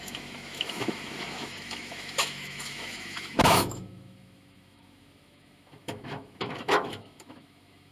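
Steady hiss of a pressure washer, then a car door shuts with a loud thump about three and a half seconds in and the hiss is cut off to a low hum. A few knocks follow a couple of seconds later.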